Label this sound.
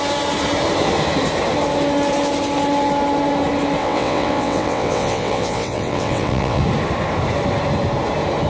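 passenger train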